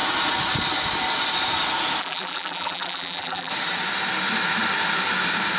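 A GWR steam tank engine standing with steam escaping, a steady loud hiss that does not let up. A brief low thump comes about half a second in.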